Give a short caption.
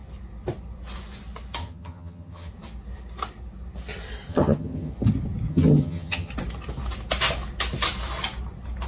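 Tools and parts clattering on a bare LS V8 engine block while its oil pickup tube is unbolted: scattered metal clinks and a few heavy thumps.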